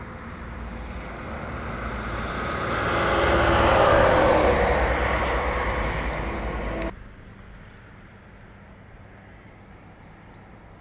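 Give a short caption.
A road vehicle driving past.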